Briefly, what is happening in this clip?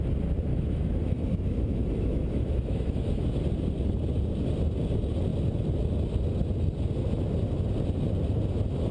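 A vehicle driving on a road.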